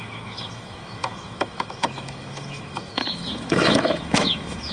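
A few light clicks, then the fabric SW-MOTECH tank bag is set on the motorcycle's tank with a short rustle and snaps onto its quick-lock tank ring with one sharp, loud click.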